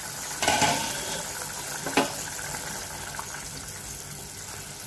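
Drumstick curry bubbling at a boil in a pan while a spatula stirs it. A brief louder scrape just under a second in and a single knock about two seconds in.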